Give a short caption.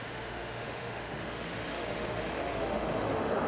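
A motor vehicle passing.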